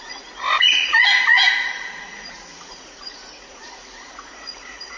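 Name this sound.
bird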